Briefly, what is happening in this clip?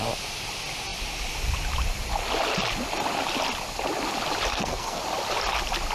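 Small stream running steadily.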